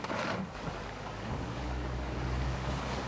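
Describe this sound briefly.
Wind buffeting the microphone over rushing, splashing water as an RS Feva dinghy sails through chop.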